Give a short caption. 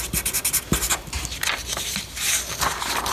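Sharpie permanent marker writing on paper: a steady run of short scratchy strokes as words are written out.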